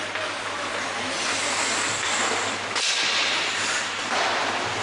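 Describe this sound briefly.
Ice hockey play on an indoor rink: skates scraping the ice, with many sharp knocks and thuds of sticks, puck and boards scattered throughout.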